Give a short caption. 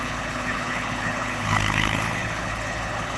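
Mahindra 275 DI tractor's three-cylinder diesel engine working under load, pulling a soil-loaded trolley.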